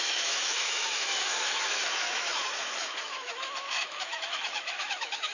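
Electric motors and gearing of radio-controlled scale crawler trucks whining, the pitch wavering up and down with the throttle. From about halfway in, a rapid, even clicking joins the whine.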